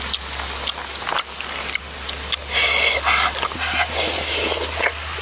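Cooked shrimp being peeled by hand at close range: sharp clicks and crackles of shell, with two stretches of breathy, wet noise about three and four seconds in.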